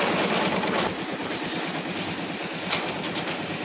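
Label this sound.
bakery machinery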